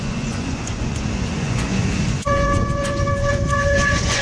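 Mountain bike rolling over a wet trail with a low rumble. After a break about halfway in, a steady high-pitched squeal with overtones sets in: the bike's wet disc brakes squealing under braking.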